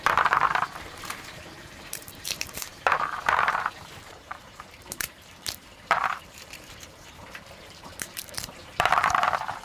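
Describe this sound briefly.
Dry peanut shells cracked open by hand, a scatter of sharp snaps and short crackles.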